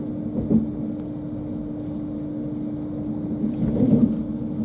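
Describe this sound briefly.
Cabin noise inside an LNER Azuma Class 801 electric train running at speed: a steady low rumble from the wheels and running gear with a constant hum. There are a few brief louder bumps.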